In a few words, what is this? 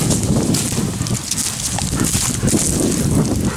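dog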